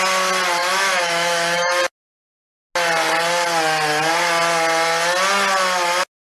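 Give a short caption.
Gas chainsaw carving into a log.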